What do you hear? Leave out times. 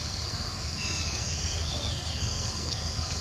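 Outdoor forest ambience.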